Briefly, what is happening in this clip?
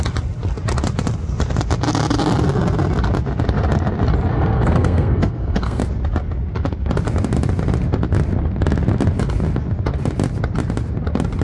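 Large aerial fireworks display: shells exploding in a dense, nearly continuous barrage of bangs.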